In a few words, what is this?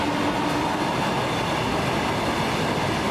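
freight train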